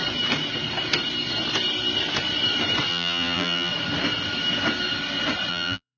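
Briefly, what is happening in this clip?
Battery-powered ride-on toy train running around a plastic track: a steady electric motor and gear whine over the rumble of its wheels, with an occasional click from the track.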